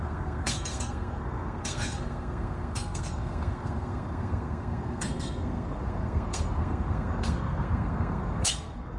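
Steel longsword blades clashing in sparring: about seven sharp metallic clinks at irregular intervals, some in quick pairs, the loudest one near the end. A steady background noise runs underneath.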